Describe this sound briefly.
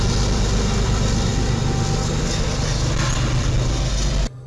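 Freight train passing with a mid-train diesel locomotive running: a steady low engine drone over the rumble of rolling cars.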